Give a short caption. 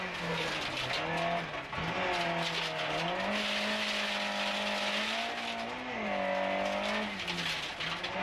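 Group H rally car's engine heard from inside the cockpit, driven hard on a gravel stage.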